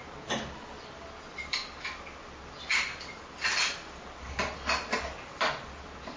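Chrome flush-valve fittings clinking and clicking against each other as they are handled and fitted together: a string of short, irregular metallic clicks, loudest and thickest in the middle.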